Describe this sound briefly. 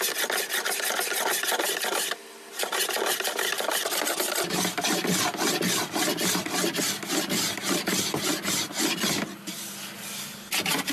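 Metal hand plane shaving an old wooden dough table in quick, repeated strokes, broken by a few short pauses.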